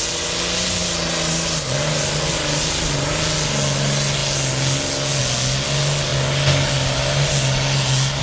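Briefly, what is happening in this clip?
Pulling tractor's diesel engine running flat out as it drags a weight-transfer sled.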